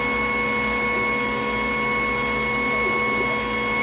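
Glowforge Plus laser cutter running a cut job in birch plywood: a steady whirring hum with several high steady tones from its fans and motors.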